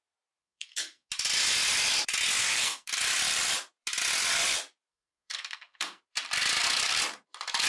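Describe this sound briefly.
Small magnetic metal balls clicking and clattering against each other as rows of them are snapped into place.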